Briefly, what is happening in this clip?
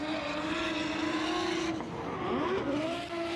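Drift cars, a BMW M3 and a Nissan 200SX, held at high revs through a slide, with tyres screeching.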